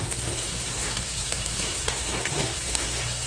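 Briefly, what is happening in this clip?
Sliced onion rings sizzling in grapeseed oil in a frying pan over medium heat: a steady hiss with scattered faint crackles.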